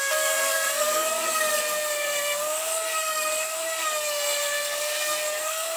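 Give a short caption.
Random orbital sander running steadily on a wooden centerboard, smoothing away CNC tool marks. It makes a high, steady whine over a hiss, and the pitch wavers slightly as the pressure on the board changes.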